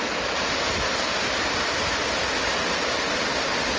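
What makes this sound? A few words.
waterfall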